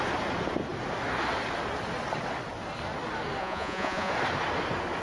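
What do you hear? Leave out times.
Surf washing against the rocks of a jetty, with wind buffeting the microphone.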